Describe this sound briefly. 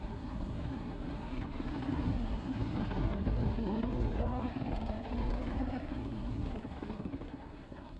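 Mountain bike rolling fast down a dirt trail: steady tyre noise with constant rattling and clattering of the bike over bumps, and a low rumble from wind on the microphone.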